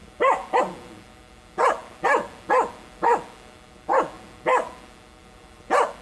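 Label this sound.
dog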